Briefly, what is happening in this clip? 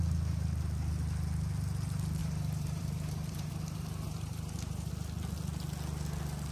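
Mahindra Thar driving on a wet road: the engine runs steadily over a hiss of tyres on wet tarmac.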